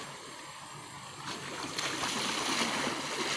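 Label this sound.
wading water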